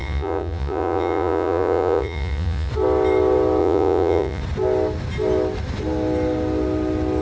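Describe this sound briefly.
Amtrak GE P42DC diesel locomotive passing close by and sounding its air horn.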